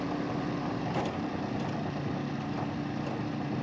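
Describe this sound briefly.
Pasquali SB30 two-wheel walking tractor's engine running steadily under way, with scattered sharp clicks and knocks over it.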